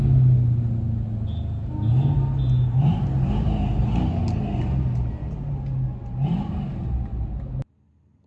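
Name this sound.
car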